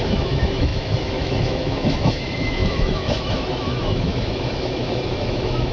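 Passenger train coaches running past at close range: a steady, loud noise of steel wheels running on the rails.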